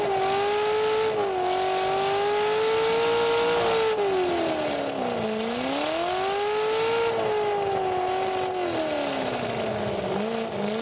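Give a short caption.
A demolition derby car's engine, blaring through open exhaust pipes that stand straight up through the hood, is revved up and let fall back again and again, six or seven swells in all, as the car is driven in short bursts.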